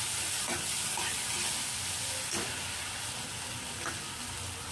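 Thick onion-tomato masala sizzling in oil in a metal kadhai as it is fried and stirred with a metal spatula, with a few light clicks and scrapes of the spatula against the pan.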